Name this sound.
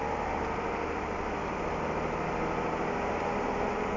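truck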